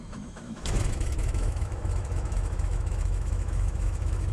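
Cessna 210 Centurion's six-cylinder engine being started from inside the cockpit: a brief crank on the starter, then it catches about a second in and settles into a loud, steady run.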